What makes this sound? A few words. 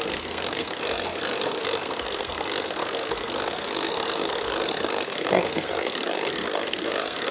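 hand mixer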